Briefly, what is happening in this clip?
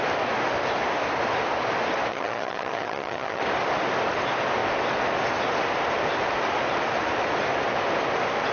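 Steady, even rushing noise that does not change.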